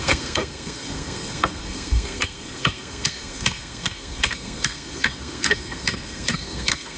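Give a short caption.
Chopping into a piece of firewood with a blade.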